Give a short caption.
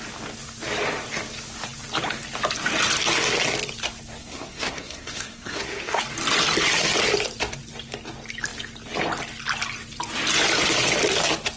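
A soap-soaked sponge being squeezed and pressed by rubber-gloved hands in a steel basin of water.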